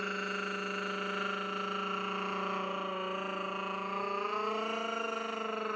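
A man's voice holding one long, steady drawn-out vocal note, sagging a little in pitch near the end.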